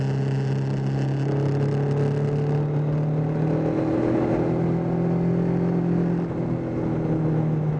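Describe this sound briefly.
Triumph Tiger 800's three-cylinder engine running steadily while riding a twisty road. Its pitch dips and climbs again several times as the throttle is eased and reopened through the bends, with wind hiss coming and going.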